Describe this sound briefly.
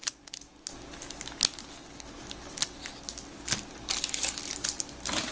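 A baseball card wax pack's paper wrapper crinkling and tearing in the hands as the pack is opened.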